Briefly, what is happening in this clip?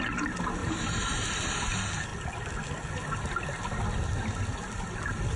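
Scuba diver breathing through a regulator underwater.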